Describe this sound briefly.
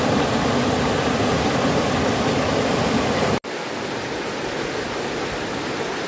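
Rushing mountain creek water tumbling over rocks, a steady even roar.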